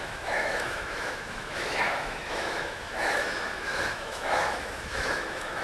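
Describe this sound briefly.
A stair runner breathing hard from the exertion of a tower race.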